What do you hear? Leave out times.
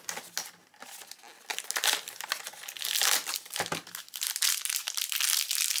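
Toy packaging crinkling and crackling as small figures are handled and unwrapped from a Disney Doorables blind box.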